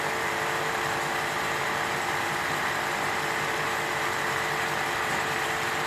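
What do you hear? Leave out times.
A small motor running with a steady hum and hiss.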